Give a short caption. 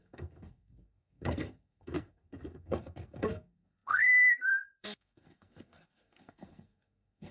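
African grey parrot rapping its beak on a plastic slushie machine jug: a run of irregular sharp taps.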